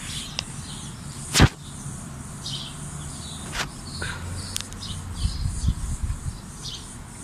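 A single sharp, loud knock about one and a half seconds in, with a few fainter clicks later and faint chirps in the background.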